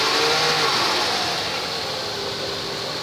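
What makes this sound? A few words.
car engine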